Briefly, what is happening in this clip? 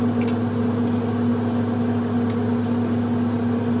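A steady machine hum, a low drone with a higher tone above it, from a running kitchen appliance or fan motor. A few light clinks sound over it as the ladle and funnel touch the glass canning jars while hot jam is poured in.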